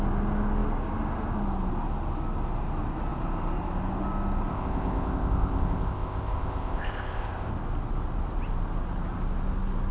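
Steady engine hum and road noise from inside a moving car, the engine's pitch easing slightly up and down.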